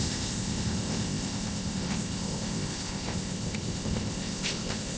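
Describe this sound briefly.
Steady low hum and hiss of room tone.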